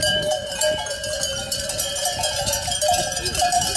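Bells worn by a flock of sheep, clanking and ringing irregularly as the animals move about.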